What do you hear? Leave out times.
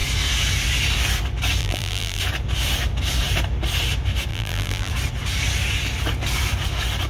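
Cloth rubbing across the face of a new cross-drilled brake disc in repeated wiping strokes with short breaks, cleaning the disc's oily anti-rust coating off with brake cleaner.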